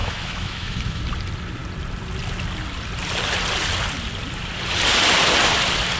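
Sea waves washing in, swelling twice into a rush of hiss, the louder one near the end, over a steady low rumble of wind.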